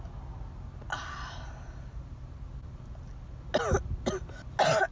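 A young woman's short wordless vocal sounds: a breathy exhale about a second in, then a few brief voiced sounds sliding in pitch near the end, over a low steady hum.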